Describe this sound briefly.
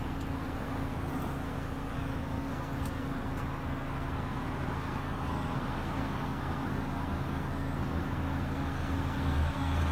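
DAF XF510's PACCAR MX-13 straight-six diesel idling steadily, heard from inside the cab.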